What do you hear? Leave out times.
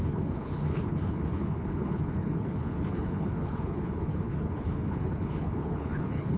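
Steady low rumble inside a Boeing 737 passenger cabin as the jet taxis: the engines at taxi thrust and the airframe rolling over the taxiway, even in level throughout.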